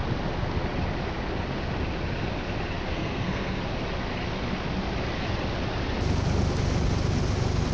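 Cyclone wind and heavy rain as a steady rushing noise, with wind buffeting the microphone. About six seconds in it switches to a louder, deeper wind rumble.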